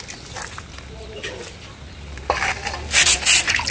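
Raw, gutted chicken being handled over an aluminium bowl: soft wet handling sounds, then a run of loud noisy bursts about two and a half to three and a half seconds in, the two loudest close together near the end, as the carcass is moved into the bowl.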